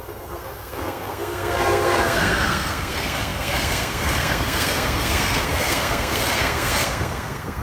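Amtrak passenger train sounding its horn as it approaches, then rushing past at speed, its wheels clacking over the rail joints about two or three times a second. The horn chord ends about one and a half seconds in, and the passing noise fades near the end.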